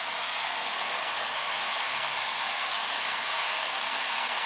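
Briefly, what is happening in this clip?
Motorized LEGO model of a Toyota 4A-GE four-cylinder engine running: a steady plastic clatter and whir from its 2x2 pistons and belt-driven pulleys.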